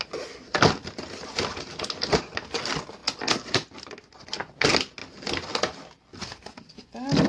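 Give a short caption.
Clear plastic packaging tray crackling and crinkling as it is handled and parts are pulled out of it, an irregular run of sharp crackles and clicks.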